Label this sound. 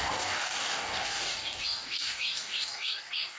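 utensil scraping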